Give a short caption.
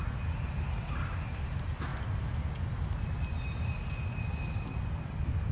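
Steady wind rumble on the microphone, with faint high whistles and chirps from distant birds.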